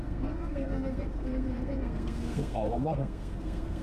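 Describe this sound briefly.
Steady drone of an idling car engine heard from inside the closed cabin, with faint voices murmuring now and then.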